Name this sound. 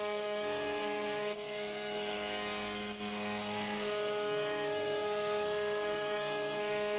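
spindle moulder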